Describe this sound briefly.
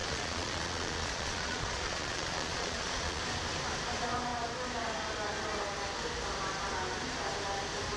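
Steady low rumble of idling bus engines.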